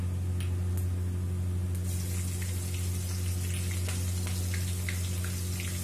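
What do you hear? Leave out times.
Cumin seeds and green chillies sizzling and crackling in hot oil in a kadai.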